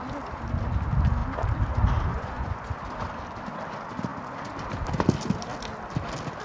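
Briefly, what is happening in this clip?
A horse's hoofbeats as it canters over a sand arena under a rider.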